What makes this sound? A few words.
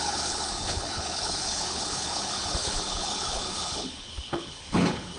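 steam locomotive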